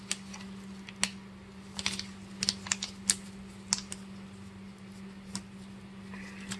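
Irregular light clicks and taps of hands handling a brake pad and a small packet of brake lubricant, over a steady low hum.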